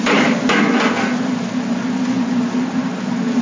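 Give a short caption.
Commercial gas wok burner running with a steady loud rush while a metal ladle clanks and scrapes against the steel wok as fried rice is stir-fried.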